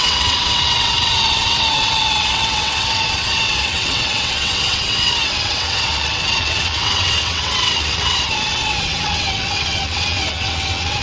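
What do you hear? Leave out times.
Handheld electric polisher with a foam pad running while buffing painted body panels.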